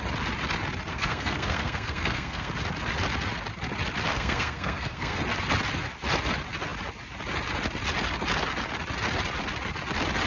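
Wind buffeting the microphone of a phone held out of a moving passenger train's window, over the steady running rumble of the train.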